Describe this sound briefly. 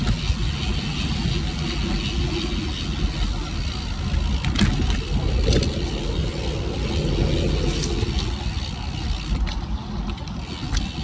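Cervelo Aspero gravel bike on 47c tyres rolling fast over a dirt singletrack: a steady rushing and rumbling of tyres on dirt, with a few sharp rattles and knocks from the bike.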